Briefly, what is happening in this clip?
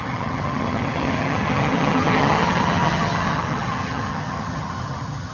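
A car driving past.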